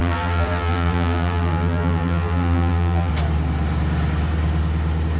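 Race-prepared Chevrolet Camaro's V8 heard from inside the cockpit, running at a steady low engine speed as the car rolls slowly down pit lane.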